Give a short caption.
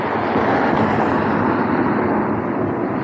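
Street traffic with a car passing close by.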